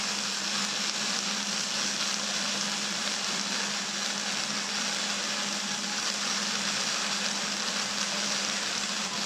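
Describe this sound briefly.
Electric arc welding on steel bumper mounts.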